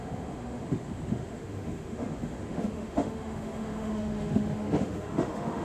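Mumbai suburban electric local train running into a station, heard from its open doorway. The wheels give several sharp, irregular clacks over the track above a steady rumble and hum.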